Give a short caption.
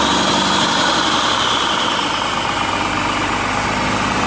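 A Volvo D13 inline-six diesel engine idling steadily on a test stand.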